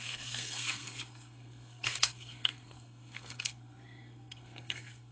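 Small plastic clicks and taps as fingers handle a Mega Construx Pikachu figure and its pieces. A brief rustling scrape at the start, then scattered sharp clicks, the loudest cluster about two seconds in.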